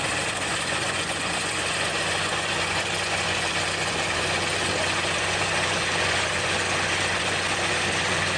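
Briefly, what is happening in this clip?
Bristol Hercules two-row radial aero engine running steadily on a trailer-mounted test stand, propeller turning.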